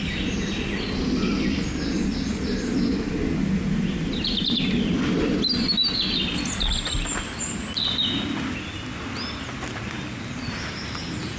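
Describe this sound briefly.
Woodland birds chirping and calling in short scattered phrases over a steady low outdoor rush, with a few sharp cracks from the small wood fire burning in the stove.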